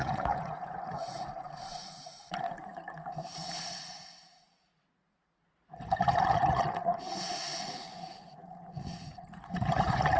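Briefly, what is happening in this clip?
Scuba diver breathing underwater through a regulator: long stretches of exhaled bubbles gurgling and rumbling, about four of them, split by short pauses where the diver inhales.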